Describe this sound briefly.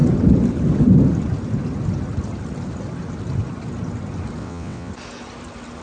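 Thunder rumbling over steady rain.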